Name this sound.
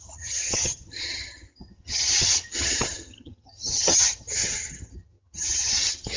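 breathing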